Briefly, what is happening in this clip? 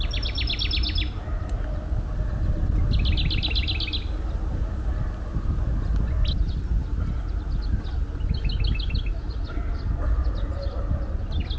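Songbirds calling.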